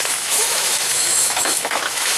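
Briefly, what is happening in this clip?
Nylon tent fabric rustling and crinkling as an SUV tent's sleeve is pulled over the back of the car.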